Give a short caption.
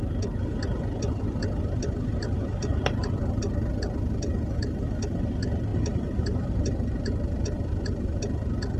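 A car's turn-signal indicator ticking steadily inside the cabin, over the low rumble of the car's engine as it idles and creeps in slow traffic.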